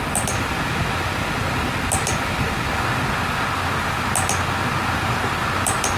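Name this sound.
computer mouse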